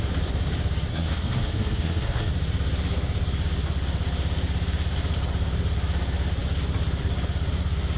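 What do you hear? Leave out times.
Motor tricycle's motorcycle engine running steadily while riding along, with a steady hiss over it.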